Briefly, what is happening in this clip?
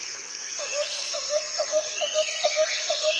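Nature ambience from a background soundtrack: many birds chirping and whistling in short repeated phrases, over a steady pulsing trill.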